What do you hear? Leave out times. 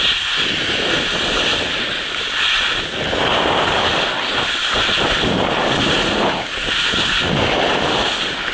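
Wind buffeting the microphone while skiing downhill, with skis hissing and scraping over wet snow.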